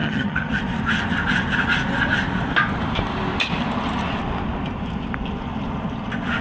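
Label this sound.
wok spatula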